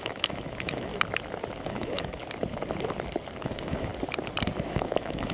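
Rain falling, with irregular sharp drips tapping close by.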